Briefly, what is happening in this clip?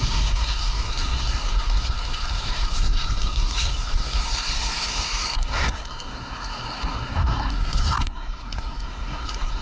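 Water sloshing and trickling around a spearfisherman wading in off rocks and swimming out on a float, broken by scattered sharper splashes and knocks.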